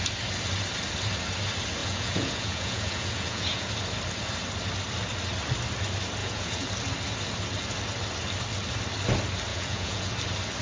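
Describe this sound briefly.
Sliced boar meat and asparagus sizzling steadily in a hot frying pan, with a constant low hum underneath and a couple of faint clicks.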